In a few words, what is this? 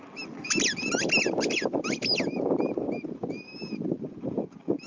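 squeaky toy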